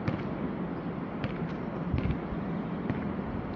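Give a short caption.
Outdoor urban ambience.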